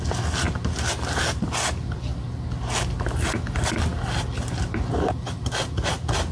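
Flat metal spatula scraping across a shoe's leather sole in repeated short strokes, about two or three a second, spreading black contact cement over it.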